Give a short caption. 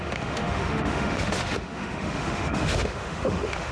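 Hurricane-force wind and driving rain, with gusts buffeting the microphone and scattered sharp knocks.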